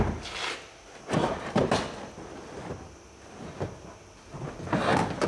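Molded truck floor carpet being dropped into the cab and pushed into place over its padding: irregular rustling scrapes and a few dull knocks, with a cluster of them near the end.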